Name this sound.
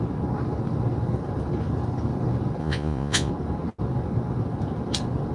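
room tone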